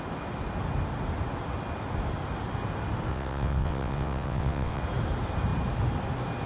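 Steady low rumble of distant aircraft at an airfield, with wind buffeting the microphone.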